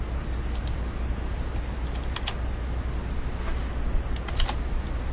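Computer keyboard and mouse clicks: a few sharp, spaced-out clicks with a quick run of three about three quarters of the way through, over a faint steady low hum.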